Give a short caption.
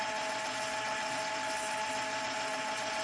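Metal lathe running with a steady whine while a carbide tool turns down the outside rim of a brass blank held in a collet.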